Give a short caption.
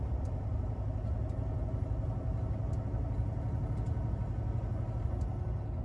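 Semi-truck's diesel engine and tyres droning steadily inside the cab as the truck drives on.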